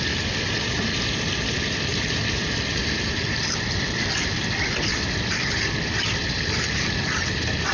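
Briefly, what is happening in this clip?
Rice sizzling in a cast iron skillet just after water has been added.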